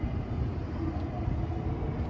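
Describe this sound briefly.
Steady low rumble of city traffic along a wide downtown street, with no single vehicle standing out.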